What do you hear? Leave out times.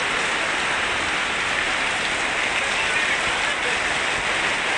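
Heavy rain pouring down in a steady, dense hiss.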